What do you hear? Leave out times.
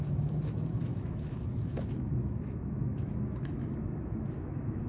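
Low, steady rumble of road traffic.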